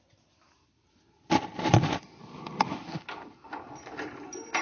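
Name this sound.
goat shed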